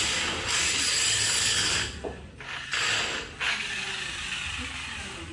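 Angle grinder working on a steel window grill: a loud, rough grinding noise that stops about two seconds in, with one more short burst about a second later.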